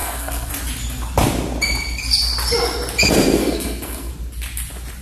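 Celluloid-type table tennis balls clicking off tables and paddles around a practice hall, an irregular patter of small hits with two louder hits about one and three seconds in.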